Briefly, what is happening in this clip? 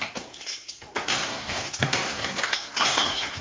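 Glass and household objects being smashed: repeated crashes with the clink and shatter of breaking glass.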